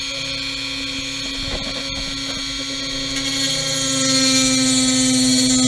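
Dremel rotary tool running at a steady high speed with a whine. It grows louder about four seconds in as it is worked against the metal collar of an LED headlight bulb, grinding it down.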